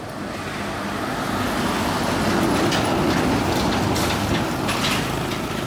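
Heavy fuel tanker truck driving past on an asphalt road, its engine and tyre noise growing louder to a peak about halfway through, then easing slightly.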